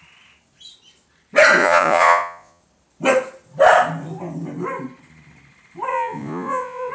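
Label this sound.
dog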